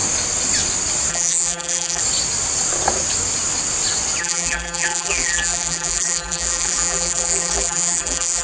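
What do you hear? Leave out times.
A steady high-pitched insect drone runs under scattered short, thin bird chirps and whistles, a few at a time.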